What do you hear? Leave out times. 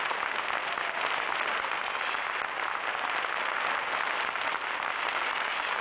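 Audience applauding steadily, a dense crackle of many hands clapping.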